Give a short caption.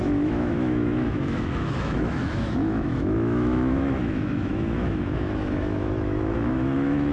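Motocross bike engine heard from a camera mounted on the bike, its pitch climbing and dropping several times as the throttle is opened and shut between corners and straights.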